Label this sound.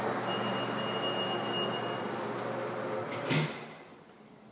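hum and click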